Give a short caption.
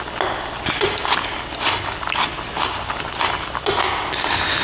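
Chef's knife mincing garlic on a wooden cutting board: irregular sharp knife taps on the wood, with a few longer scraping sounds of the blade across the board.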